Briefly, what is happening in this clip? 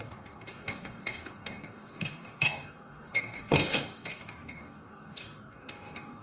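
Metal fork and spoon clinking and scraping against a ceramic plate during a meal.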